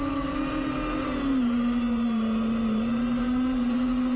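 DJI FPV quadcopter's motors and propellers whining in flight, a steady pitched hum that drops slightly about one and a half seconds in and then holds.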